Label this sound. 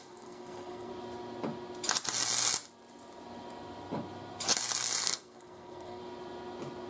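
welder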